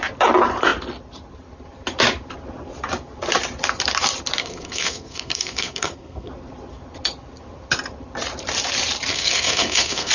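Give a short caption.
Plastic food packaging being unpacked by hand: plastic wrap and film crinkling and tearing, and clear plastic lids being pulled off containers, in irregular bursts with brief pauses.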